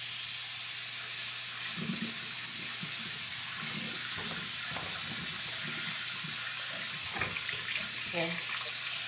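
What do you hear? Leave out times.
Bathroom sink tap running steadily.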